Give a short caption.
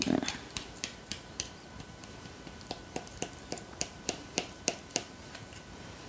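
Fingers tapping and flicking at the pleated dust filter of a Tower cordless handheld vacuum to knock out the dust it has collected.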